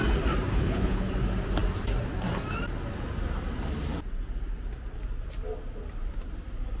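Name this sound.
traffic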